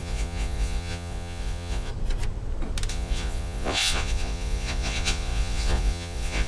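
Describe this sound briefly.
Irregular small clicks and taps of a small screwdriver and screws on the metal frame of an HP Pavilion G6 laptop's LCD screen as the screws are taken out.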